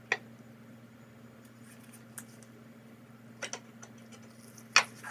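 A handful of sharp clicks and light taps as a perforated 3D-printer build platform with a resin print on it is handled and set into a homemade part-separation tool, the two loudest near the end, over a faint steady low hum.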